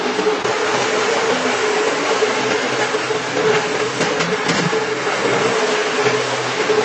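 Rotary carpet-scrubbing machine running steadily: a constant motor hum over the swish of its brush churning foamy shampoo into the carpet, with a few faint clicks.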